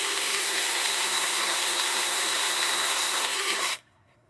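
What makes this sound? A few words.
chainsaw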